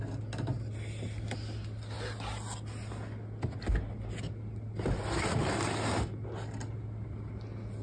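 A handmade cardboard staircase being handled and knocked against a plastic hamster cage: a couple of knocks about halfway through, then a louder cluster of knocks with a scraping rustle a little later. A steady low hum runs underneath.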